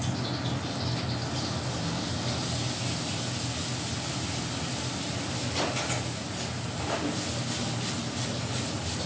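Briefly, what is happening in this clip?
Gas wok burner running at full flame with a steady loud rush and low hum, while food is stir-fried in the wok; the metal ladle and spatula clank against the wok a few times.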